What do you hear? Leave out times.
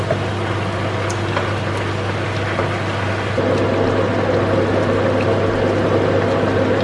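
Mince and chopped vegetables cooking in a cast iron casserole pot and being stirred with a wooden spoon, over a steady low hum.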